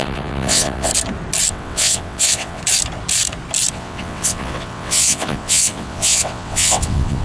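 A ratchet wrench backing off the 8 mm body ground bolts: a quick buzz of pawl clicks on each back-swing of the handle, about two strokes a second, starting about half a second in, around a dozen strokes with a short break midway.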